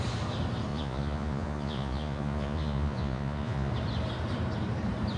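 City street background: a steady low rumble of traffic, with small birds chirping over it in short, high chirps that repeat every half second or so.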